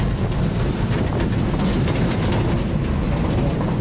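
Interior of a rural bus on the move: a steady, loud engine and road rumble, with the body and fittings rattling throughout.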